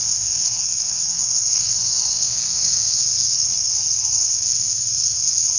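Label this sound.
insects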